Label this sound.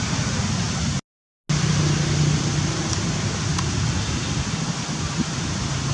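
ambient noise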